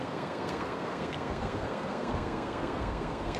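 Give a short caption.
Whitewater of a river rapid rushing steadily around the kayak.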